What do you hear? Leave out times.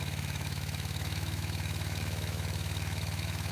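SD-1 Minisport microlight's SE-33 engine running on a ground run-up, propeller turning. The engine runs steadily.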